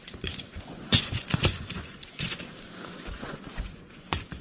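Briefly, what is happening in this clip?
Camping gear being handled while a tent is pitched.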